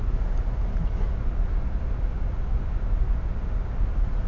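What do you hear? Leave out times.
Steady low rumble of background noise with no distinct events.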